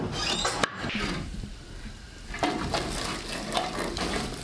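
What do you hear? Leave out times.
A wooden spatula scraping and knocking in a frying pan, mixed with the rustle and crackle of dry twigs being handled and pushed into a wood-burning stove. Irregular sharp clicks and knocks come throughout.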